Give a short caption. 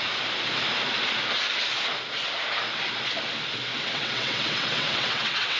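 High-velocity pet dryer (dog blaster) blowing air through its hose and nozzle onto a dog's coat: a loud, steady rushing hiss with a thin, steady high whine, rising and falling slightly as the nozzle moves.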